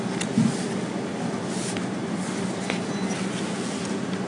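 Steady low hum with faint clicks and rubbing as a small plastic vacuum solenoid valve is turned over in the fingers, and a soft bump about half a second in.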